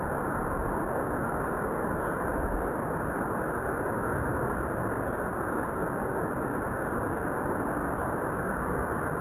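Muddy floodwater rushing down a street as a torrent: a steady roar that cuts off suddenly near the end.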